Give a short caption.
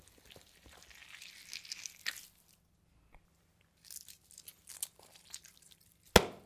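Squishy, squelchy slime sounds: a run of small wet clicks and smacks.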